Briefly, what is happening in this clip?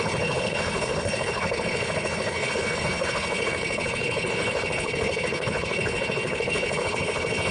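Steady drone of an aircraft's engines heard from inside the cabin, with a fast even throbbing and a few high whining tones.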